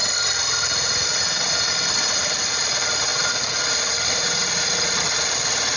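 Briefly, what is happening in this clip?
Power drill spinning a hickory dowel through a steel cutting die, shaving the rod down to ramrod size.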